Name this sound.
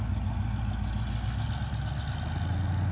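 car engine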